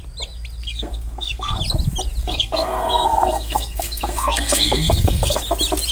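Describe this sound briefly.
Newly hatched native-breed chicken chicks peeping: many short, high chirps in quick, irregular succession.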